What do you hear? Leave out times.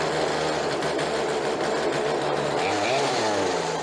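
Poulan two-stroke chainsaw engine running steadily at a fast idle while its carburetor is being adjusted with a screwdriver, the idle screw turned up high and the low-speed mixture screw set a turn and a half out.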